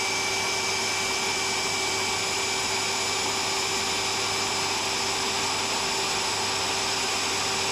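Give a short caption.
Large Mafell timber-construction circular saw starting up, running steadily at full speed while cutting an oak beam.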